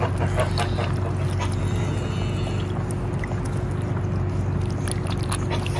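Two cats lapping milk from a plastic bowl: many quick, small wet ticks, over a steady low hum.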